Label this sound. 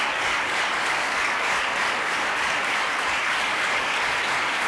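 applause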